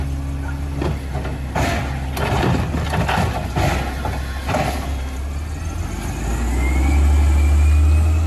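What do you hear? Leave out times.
Side-loader garbage truck with a natural-gas engine at the curb: the engine runs steadily while the automated arm lifts and tips recycling carts, with repeated sharp bangs and clattering as the cans hit the stops and the recyclables spill into the hopper.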